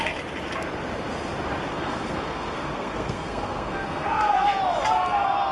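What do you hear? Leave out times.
Footballers' voices calling on an outdoor pitch over steady background noise.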